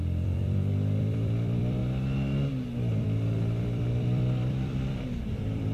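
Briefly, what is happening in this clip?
Honda CBR sport bike's engine accelerating from low speed.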